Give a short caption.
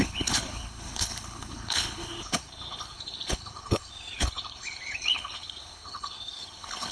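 Sugarcane being cut and handled: sharp, irregular knocks and cracks, a few much louder than the rest, with birds chirping now and then.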